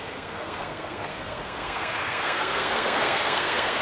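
Sea waves washing onto a beach, the surf swelling louder about one and a half seconds in as a wave breaks.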